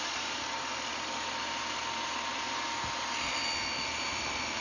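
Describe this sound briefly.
Table saw motor running.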